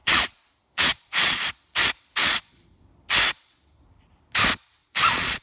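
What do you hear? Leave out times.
Compressed-air blow gun firing about ten short hissing blasts of air into a brake caliper's fluid port.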